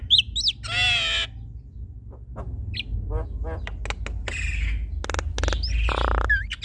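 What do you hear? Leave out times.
A pair of Javan mynas, male and female, calling back and forth in duet: a rapid, varied run of whistles, chattering, harsh squawks and clicking notes.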